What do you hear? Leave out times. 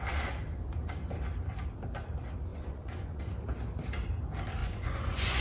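Serrated trowel scraping thickened epoxy along a wooden strip in short repeated strokes.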